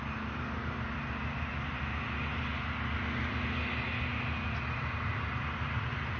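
Airbus A321-231's twin IAE V2500 turbofan jet engines running at low thrust as the airliner taxis and turns onto the runway: a steady whine over a low rumble, growing slightly louder.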